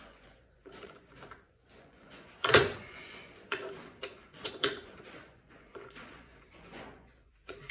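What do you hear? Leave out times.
Hand ratchet clicking in short irregular runs as the plow-mount bolts are tightened, with a few louder sharp knocks spread through.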